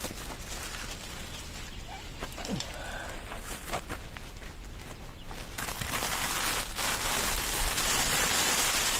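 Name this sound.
plastic bag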